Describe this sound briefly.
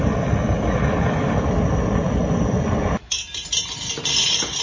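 Handheld butane canister torch running with a steady rushing flame.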